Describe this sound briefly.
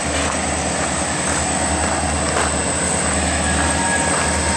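EMD diesel locomotives, two SD40-2s and a GP35M, rumbling at low power as a slow freight train approaches.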